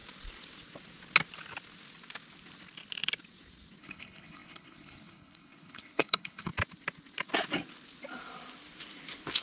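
Light, scattered clicks, knocks and rustles of handling: hands working a framed tractor door glass with suction-cup handles on its wooden packing crate and plastic wrap. A quick run of sharper clicks and knocks comes about six to eight seconds in.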